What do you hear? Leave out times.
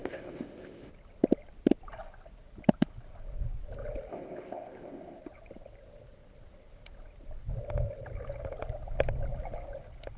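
Muffled underwater sound picked up through a GoPro Hero3's waterproof housing.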